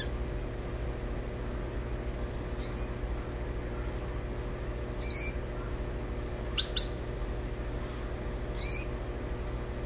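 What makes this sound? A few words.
finch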